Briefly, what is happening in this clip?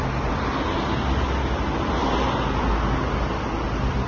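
Steady low rumbling background noise, with no distinct events.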